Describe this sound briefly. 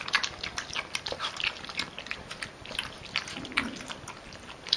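Three 24-day-old Rhodesian Ridgeback puppies lapping and chewing soaked food rings: a dense, continuous run of wet smacks and clicks.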